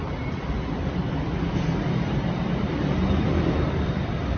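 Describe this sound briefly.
Steady low rumble of busy city street traffic, with no distinct events.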